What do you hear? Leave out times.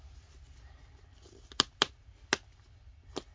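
A diaper being put on and fastened: fabric and plastic rustling.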